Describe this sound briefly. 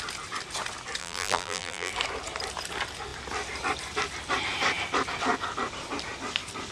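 German Shepherd dog panting, with scattered sharp clicks and knocks.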